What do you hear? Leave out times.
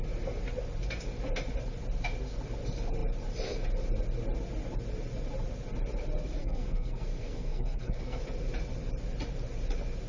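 Pen writing on paper, with faint scratches and small taps of the strokes over a steady low hum.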